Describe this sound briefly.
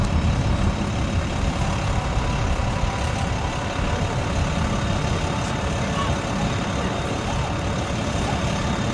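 Kawasaki T-4 jet trainer's twin turbofan engines running at low power as it rolls along the runway after landing: a steady rumble with a faint high whine.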